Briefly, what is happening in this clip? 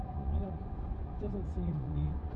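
Steady low road and drivetrain rumble inside the cabin of a classic Volkswagen bus on the move.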